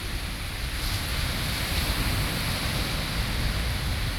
Laomei, Shimen Dist., New Taipei City - The sound of the waves